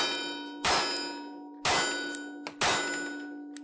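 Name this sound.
pistol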